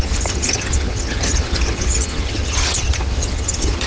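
Wind buffeting the microphone with a steady low rumble, over a run of quick light clicks and rustles from a battery-powered weasel ball toy rolling and flopping its tail through dry grass.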